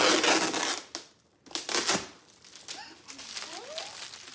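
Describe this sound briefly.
Packing tape being ripped off the top of a cardboard box.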